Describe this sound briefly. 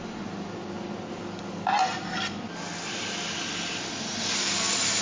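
Gravity-feed spray gun hissing with compressed air as it sprays yellow colour onto chocolate decorations. It runs in two long stretches.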